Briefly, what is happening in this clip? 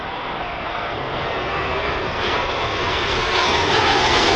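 A British Airways Boeing 777-200's twin jet engines on final approach, passing low overhead.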